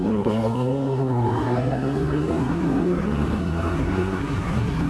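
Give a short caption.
Motorcycle engine accelerating hard from a standstill.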